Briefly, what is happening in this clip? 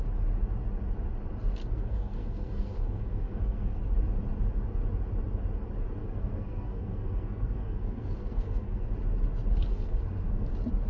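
Car driving along a road.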